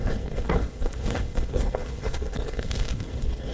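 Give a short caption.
Close-miked eating sounds: a person chewing.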